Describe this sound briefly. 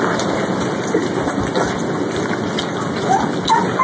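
Very young puppies eating from a food pan: faint lapping and scuffling.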